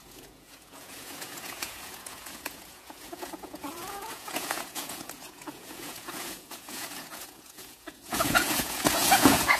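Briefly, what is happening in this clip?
A rooster clucking as it is caught and held by hand, amid rustling of dry bamboo leaves underfoot.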